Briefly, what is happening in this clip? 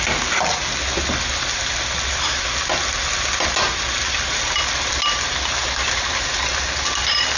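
Fish fillets sizzling in hot oil in a frying pan, a steady hiss, with scattered sharp clicks and scrapes of the spatula against the pan as the fillets are turned and moved.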